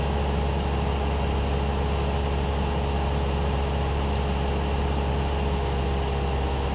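Steady drone of a Cessna 172's piston engine and propeller in flight, heard inside the cabin with a layer of hiss.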